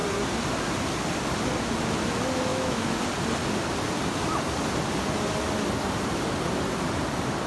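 Fast mountain river rushing in white water over boulders: a steady, loud rush.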